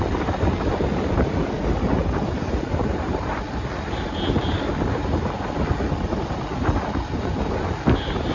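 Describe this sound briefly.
Wind buffeting the microphone in a loud, uneven rumble.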